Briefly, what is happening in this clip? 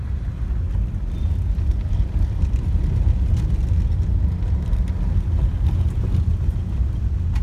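Steady low rumble of a vehicle on the move, engine and road noise heard from inside the vehicle.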